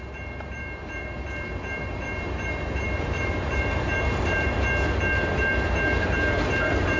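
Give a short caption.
Passenger train's locomotive horn blowing a short blast.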